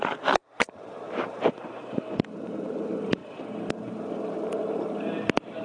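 Handling noise of a handheld camera: scattered sharp clicks and knocks, with brief dropouts near the start, over a steady low hum.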